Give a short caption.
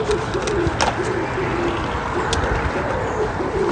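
A pigeon cooing over and over in the background, with a handful of sharp clicks and knocks as plastic antenna tubes are handled and fitted to their mount.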